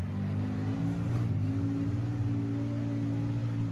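Demolition-derby minivan's engine revving hard. The revs climb over the first second, then hold high and steady.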